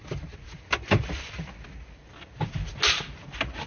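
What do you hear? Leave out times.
Light plastic clicks and taps as the small plastic skirt's clips are pressed onto the back of a steering-column clock spring and combination switch unit: a few scattered clicks.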